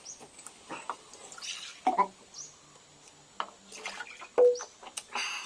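Liquid poured from a bamboo tube into a coconut-shell cup, in small drips and splashes, with sipping. A sharper knock about four and a half seconds in, as a cup is set down on the clay table.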